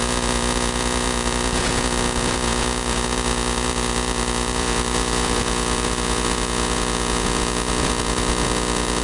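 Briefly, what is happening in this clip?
Steady electrical mains hum, a low buzz with many even overtones.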